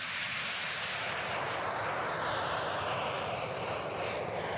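Jet fighter at take-off power, its engines giving a loud, steady roar as it lifts off and climbs past. A whine in the noise slides down in pitch as it goes by. The aircraft is a twin-engined Northrop F-5E Tiger II.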